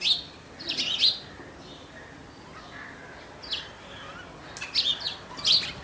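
A bird chirping: several short, high calls in small groups, over a faint steady hiss.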